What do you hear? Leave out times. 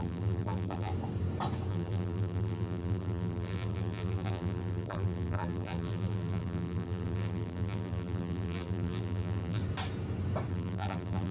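A steady low mechanical hum, with scattered faint clicks and taps throughout.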